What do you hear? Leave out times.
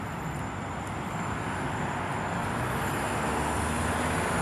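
Road traffic: the tyre and engine noise of passing vehicles, swelling and fading several times as they go by.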